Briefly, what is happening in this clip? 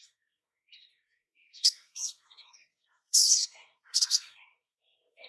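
Olive-backed sunbird calling: a few faint high chirps.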